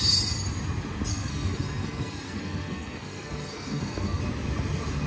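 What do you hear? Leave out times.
Double-stack intermodal container train rolling past: steady low rumble of the well cars' wheels on the rails.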